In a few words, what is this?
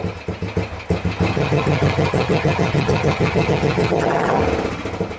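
motorcycle engine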